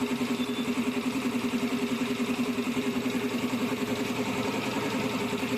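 A motor running steadily with a fast, even throb, typical of tyre-shop machinery such as a tyre changer or an air compressor.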